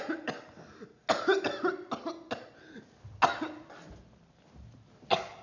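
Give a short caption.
A young man's acted coughing fit, portraying a sick child.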